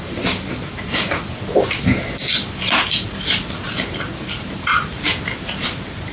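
A person chewing and crunching food close to the microphone: irregular faint crunches and mouth clicks, the loudest about two and a half seconds in.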